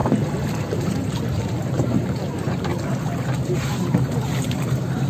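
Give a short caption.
A steady low motor hum, with scattered light clicks over it.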